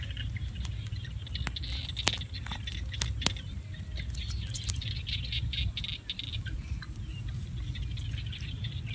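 Light rustling and scattered small clicks from a nylon cast net handled close by as a small fish is worked free of the mesh by hand. A low steady rumble runs underneath, with faint chirping in the first half.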